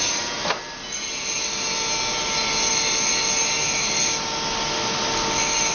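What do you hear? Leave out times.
Electric reach truck running over a steady hissing noise.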